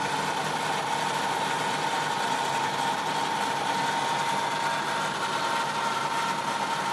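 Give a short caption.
Metal lathe running steadily with a constant high whine, its chuck spinning a welded exhaust manifold while the cutting tool machines the weld flush.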